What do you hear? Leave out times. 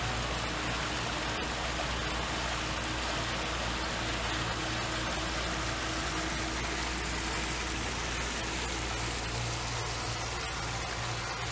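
Pontoon boat's outboard motor running at a steady cruising drone, with water rushing and splashing along the pontoons.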